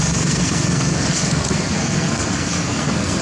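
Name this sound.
ambient noise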